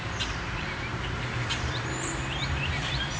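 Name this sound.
bird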